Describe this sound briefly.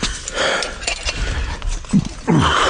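A man's wordless breath sounds.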